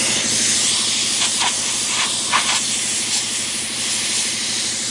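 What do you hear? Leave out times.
Central Machinery 20-pound sandblaster's nozzle blasting media against rusty steel: a steady, high hiss of compressed air and grit.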